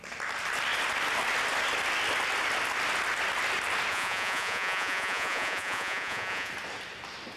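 Audience applauding: the clapping swells in just after the start, holds steady, then dies away near the end.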